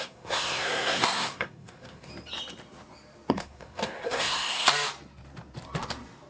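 Makita cordless drill with a pocket-hole step bit boring through a pocket-hole jig into a reclaimed bed-slat board, with a steady motor whine. It runs in two bursts: one just after the start and one about three and a half seconds in.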